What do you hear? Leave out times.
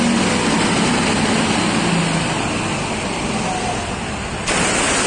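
Hatlapa W 220 air compressor running under test, a loud, steady mechanical drone.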